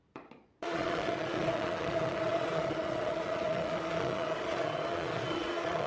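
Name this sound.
hand mixer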